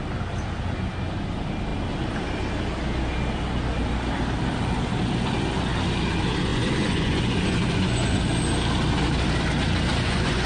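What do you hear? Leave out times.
Buses' engines running as they drive past.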